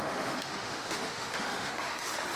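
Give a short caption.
Ice hockey skates scraping and carving across the ice, with scattered sharp clacks of sticks and puck.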